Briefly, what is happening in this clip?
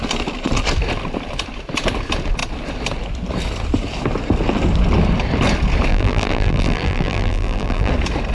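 Mountain bike riding a dirt trail: wind noise on the microphone, tyres rolling and the bike rattling over roots and bumps.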